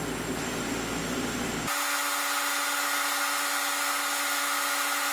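Steady hum of running machinery. About two seconds in, the sound changes abruptly to a steady whine of a few held tones with no low rumble, which lasts to the end.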